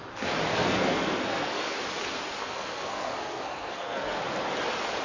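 A swimmer dives into a swimming pool with a loud splash about half a second in, followed by the steady splashing of water as he swims.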